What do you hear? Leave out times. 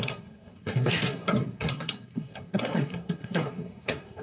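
Telescopic basin wrench clicking and knocking against a chrome washing-machine tap as it is fitted and worked: an irregular run of small metal clicks with a few louder clunks among them.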